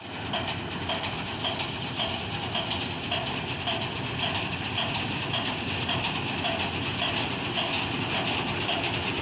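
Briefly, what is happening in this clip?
Swaraj combine harvester running as it cuts rice, a steady engine and threshing drone with a strong low hum.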